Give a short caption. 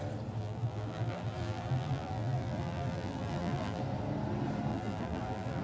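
A field of pure pony class dirt-track race cars running laps on a clay oval, several engines at once, their pitch rising and falling as they accelerate out of the turns and lift into them.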